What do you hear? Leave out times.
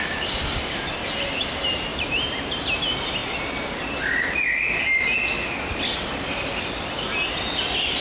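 Songbirds singing in short, repeated warbling phrases from the tree canopy, among them a Eurasian golden oriole (wilga), the bird in view.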